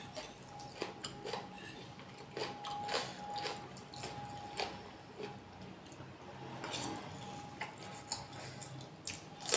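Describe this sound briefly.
Close-up eating sounds of nasi pecel with cucumber and a crisp cracker being chewed and crunched.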